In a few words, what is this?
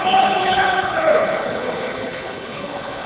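voices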